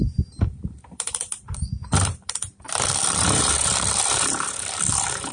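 Hand ratchet wrench clicking as it backs out a 10 mm bolt. It goes in short runs of clicks at first, then a long, fast, loud run of clicks from about two and a half seconds in, easing off, and the sound cuts off abruptly near the end.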